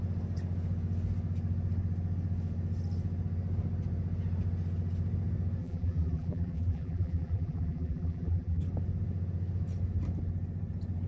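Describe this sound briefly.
Fishing boat's engine running with a steady low drone, plus a few sharp clicks.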